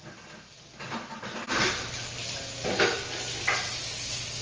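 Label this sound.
kitchen pot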